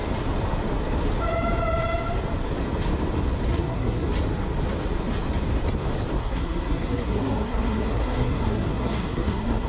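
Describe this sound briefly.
Electric commuter train running, heard from on board: a steady rumble of wheels on the rails.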